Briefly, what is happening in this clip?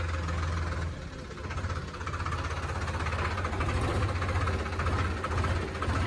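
A vehicle engine running steadily with a low drone.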